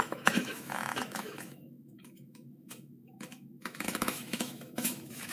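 A coloured paper sheet rustling and scraping as it is folded in half and the crease is pressed flat by hand against a tabletop, in two spells: through the first second and a half, then again from about four seconds in.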